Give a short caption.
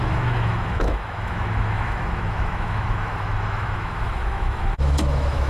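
Car hood being opened.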